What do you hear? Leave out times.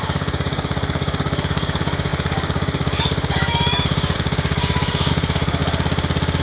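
Riding lawn mower's engine running steadily as the mower drives slowly along, a rapid, even putter.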